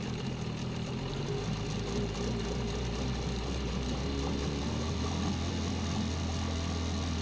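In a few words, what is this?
outboard motor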